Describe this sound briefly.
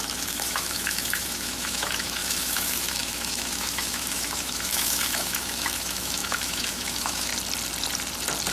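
Breaded perch fillets deep-frying in hot lard, the fat sizzling and crackling steadily with many tiny pops.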